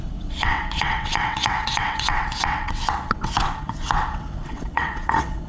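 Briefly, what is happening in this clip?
Chef's knife chopping vegetables on a thick wooden chopping board. First come scattered cuts through red bell pepper strips.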